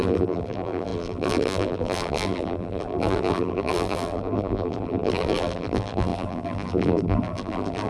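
Diesel-hauled narrow-gauge train running along the track: a steady rumble with frequent irregular clicks and knocks from the wheels and wagons.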